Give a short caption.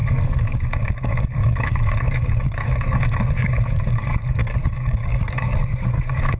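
Mountain bike riding fast down a rough dirt trail: a steady wind rumble on the microphone, with tyre noise on dirt and frequent short rattles and knocks from the bike over the bumps.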